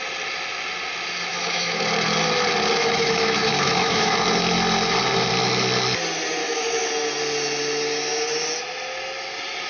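Angle grinder cutting through the steel jack spur of a Porsche 911: a steady motor whine with the grinding rasp of the disc in metal. It grows louder and its pitch sags slightly while the disc is pressed into the cut in the middle.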